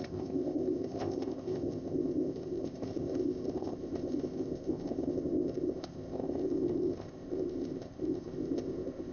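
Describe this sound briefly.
Homing pigeons cooing.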